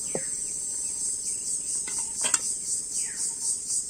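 Insects chirring loudly and steadily at a high pitch, the sound turning into a pulsing beat of about four a second in the second half. One sharp clink comes about two and a half seconds in, along with a few short falling chirps.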